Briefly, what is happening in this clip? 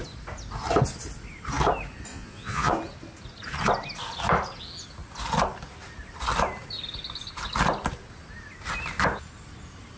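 Knife chopping cucumber against an enamel plate, about a dozen sharp cuts in quick succession.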